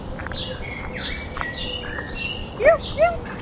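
Birds calling: a steady run of short, high, down-slurred chirps repeating about twice a second, with two short rising-and-falling calls near the end.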